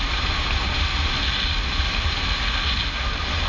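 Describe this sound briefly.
Sodi rental go-kart's small engine running under load.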